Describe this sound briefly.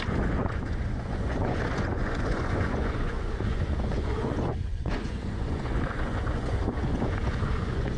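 Wind buffeting the camera microphone, mixed with the rolling rumble of mountain bike tyres on a gravel dirt trail during a fast descent: a loud, steady rush.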